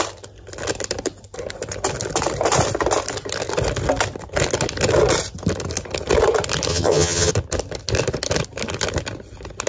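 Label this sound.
plastic bag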